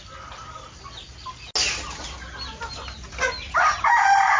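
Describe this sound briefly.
Farmyard chickens clucking.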